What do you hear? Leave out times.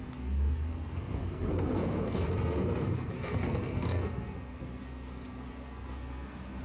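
Mack MRU rear-loader garbage truck's diesel engine running, with sharp clanks and bangs as a trash cart is hooked on and worked on the rear cart tipper.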